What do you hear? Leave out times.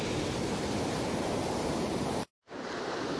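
Surf breaking and washing up the beach, with wind buffeting the microphone.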